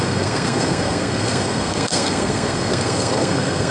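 A cardboard product box being handled on a desk, with one sharp tap or click about halfway through and a softer one near the end, over a steady background hiss.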